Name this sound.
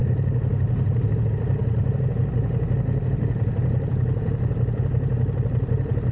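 motorcycle engine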